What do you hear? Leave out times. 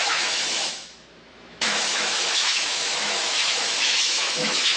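Compressed-air blow gun hissing, blowing dirt and debris off the top of an engine: two short puffs.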